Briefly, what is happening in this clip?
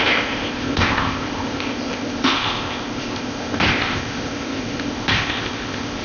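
Basketball bouncing on a hardwood gym floor.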